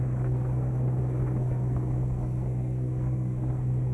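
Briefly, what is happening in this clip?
Small motorboat's engine running steadily underway, a constant low drone.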